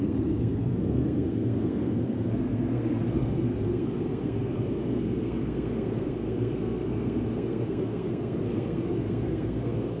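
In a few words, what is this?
turn signal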